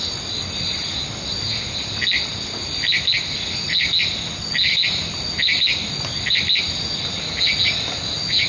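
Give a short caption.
Night insect chorus of crickets and cicadas: a steady high-pitched trilling, with light wind.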